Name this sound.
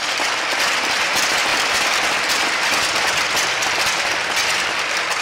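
applause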